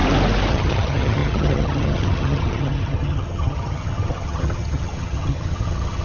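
Small self-drive motorboat under way: its engine running steadily with water rushing past the hull, and wind buffeting the microphone.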